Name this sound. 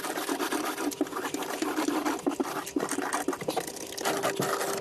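paintbrush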